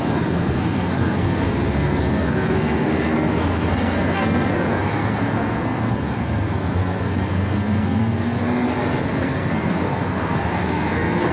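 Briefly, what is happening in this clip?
City road traffic at a busy intersection: cars driving past, engines rising and falling in pitch as they pull away and pass.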